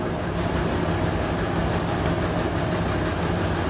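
A steady low hum with a faint hiss running evenly throughout, with no distinct events.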